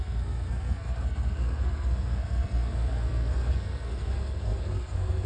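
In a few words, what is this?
jeep engine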